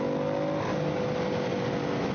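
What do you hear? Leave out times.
BMW F80 M3's twin-turbo S55 straight-six, fitted with resonated downpipes, a single midpipe and stock mufflers, pulling the car along a road and heard from inside the cabin.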